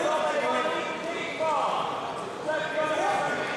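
Several voices calling out and talking over one another, echoing in a large sports hall.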